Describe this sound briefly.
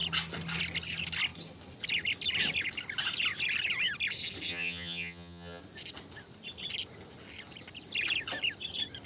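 A group of budgerigars chattering.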